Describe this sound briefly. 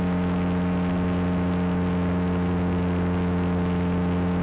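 RC model Cessna's engine and propeller droning very loudly at steady full-flight power, its pitch hardly changing, picked up by the onboard camera's microphone.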